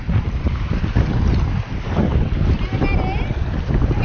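Wind buffeting the microphone in an irregular low rumble, with surf washing in the background.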